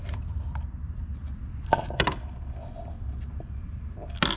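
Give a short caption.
Hand screwdriver turning out the screws of a pool pump motor's end cap, with a run of small clicks and scraping.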